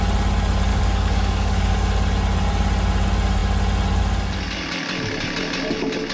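Portable hydraulic sawmill's engine running steadily at idle, fading out about five seconds in.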